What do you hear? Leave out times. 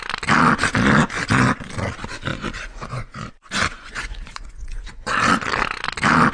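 Dog growling.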